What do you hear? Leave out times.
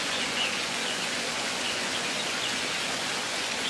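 Steady hiss of running water, with faint bird chirps scattered through.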